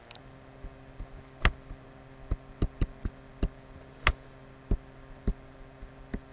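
Stylus pen tapping and clicking on a tablet screen during handwriting: about a dozen irregular sharp clicks over a faint steady hum.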